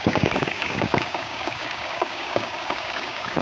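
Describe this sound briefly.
Steady rain falling on jungle leaves and a muddy path, with many close single drops ticking sharply throughout.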